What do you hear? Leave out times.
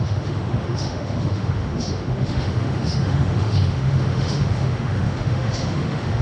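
Asian street ambience: a steady low rumble of traffic.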